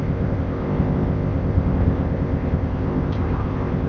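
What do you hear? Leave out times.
Airbus A319 cabin noise in cruise.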